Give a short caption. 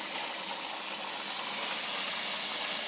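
Tap water running steadily into a metal bowl of salmon roe in a stainless steel sink as the roe is rinsed.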